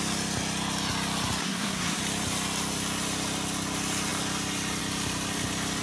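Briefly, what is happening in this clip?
Small engine-driven water pump running steadily, with the hiss of a high-pressure water jet from a hose blasting onto gravel.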